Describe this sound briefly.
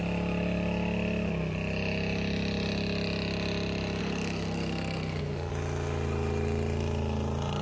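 Small-block Chevy V8 in a 1974 Datsun 620 pickup idling.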